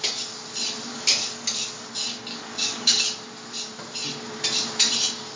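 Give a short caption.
Chicken strips being mixed and tossed by hand in a stainless-steel bowl, with repeated clinks and scrapes against the metal.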